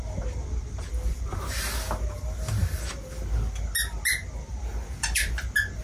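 Squeaky dog toy squeezed by hand: two short, high-pitched squeaks about four seconds in, then a few quicker squeaks near the end. The noise is sharp enough to startle the puppy.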